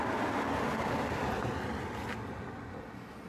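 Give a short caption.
A car driving past.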